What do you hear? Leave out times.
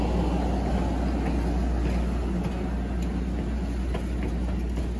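Wooden passenger coaches rolling past close by, their steel wheels rumbling steadily on the rails.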